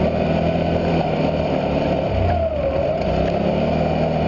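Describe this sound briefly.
Can-Am Outlander 650 XMR ATV's V-twin engine running under way, its revs rising and falling several times with the throttle, over a steady higher whine. There are a few short knocks and dips as the quad rides over the rough snow trail.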